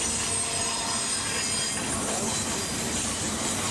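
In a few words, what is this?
freight train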